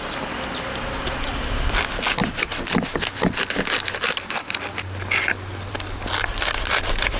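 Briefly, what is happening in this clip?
Serrated knife sawing through a crusty baguette on a wooden board.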